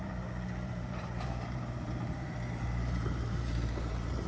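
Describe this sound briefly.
Diesel engines of hydraulic excavators, one a Caterpillar E70B mired in a muddy trench, running steadily. The engine note dips and recovers several times as the hydraulics take load.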